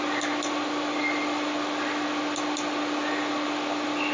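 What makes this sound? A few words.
click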